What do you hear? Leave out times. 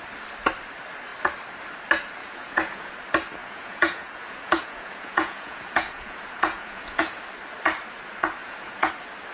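A blade chopping wood: sharp single blows.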